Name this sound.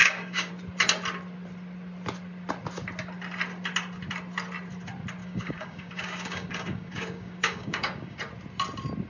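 metal tools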